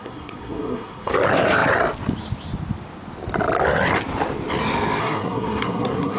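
Rottweiler growling in play with a large ball in her mouth: two loud, rough growl bursts about one and a half and three and a half seconds in, then a long, steady growl from about four and a half seconds in.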